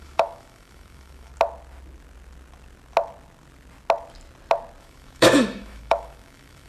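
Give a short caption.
Lichess piece-move sounds: short wooden clicks, one for each move played by either side in a fast bullet game.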